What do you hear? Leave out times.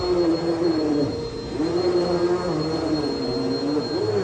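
Bagless upright vacuum cleaner running on a rug.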